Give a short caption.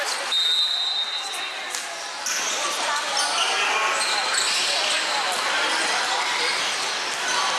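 Game sound of indoor basketball: a ball bouncing on the gym floor, sneakers squeaking and indistinct chatter from spectators in a large echoing hall.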